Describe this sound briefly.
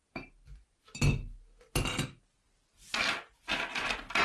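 Pieces of brass scrap clinking and knocking against a metal crucible and a wooden workbench as they are loaded in by hand. Separate sharp clinks and knocks.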